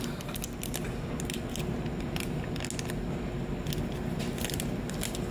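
Plastic blind-bag packaging crinkling and crackling in small irregular clicks as it is picked at and torn open by hand.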